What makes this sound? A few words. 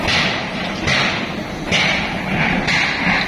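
hammer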